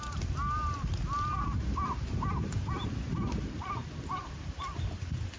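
A crow cawing over and over, about two caws a second, the later caws shorter and clipped before they stop near the end. Under it, the close, wet chewing and smacking of a cat eating from a bowl.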